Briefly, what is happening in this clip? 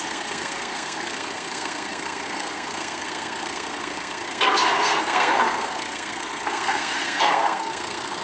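Combine harvester's engine running steadily.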